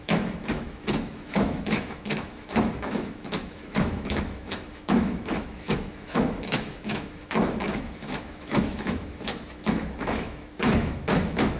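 An irregular run of sharp knocks and thuds, several a second, over a faint steady hum.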